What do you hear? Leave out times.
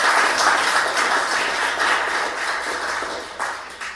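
Audience applauding.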